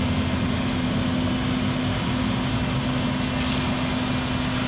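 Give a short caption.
Sumitomo asphalt paver's diesel engine running steadily with a constant hum.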